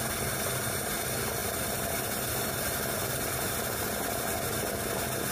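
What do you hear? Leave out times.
Steady hiss from a moka pot heating on a lit gas burner, growing slightly louder as it goes.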